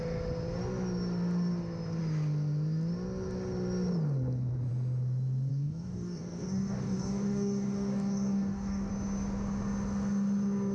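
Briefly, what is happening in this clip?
Sea-Doo RXP-X 300 personal watercraft's supercharged three-cylinder Rotax engine running hard at speed, with a steady high whine above the engine note.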